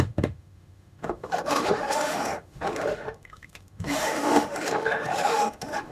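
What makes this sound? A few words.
spoon and pot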